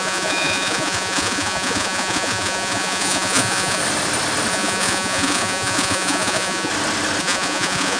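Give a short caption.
Large TCM forklift's engine running steadily as it manoeuvres.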